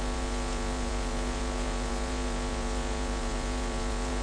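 Steady electrical mains hum with a faint background hiss.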